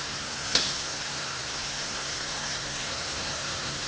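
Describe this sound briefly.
Freshwater mussels sizzling in a wok over a gas flame, a steady hiss.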